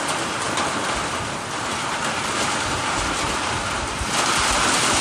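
Steady heavy rain of a desert monsoon storm, with wind. About four seconds in, a gust picks up and buffets the microphone.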